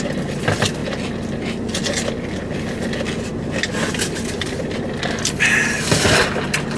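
Eating sounds: chewing, a sip through a drinking straw, and scattered clicks and scrapes of fast-food containers being handled, over a steady low hum. A louder, noisier scrape or rustle comes near the end.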